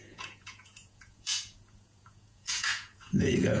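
Bent-wire picks scraping and ticking inside a vintage four-lever mortice lock as its levers are worked under tension, with two sharp metallic clicks about a second and a half and nearly three seconds in, just before the lock gives.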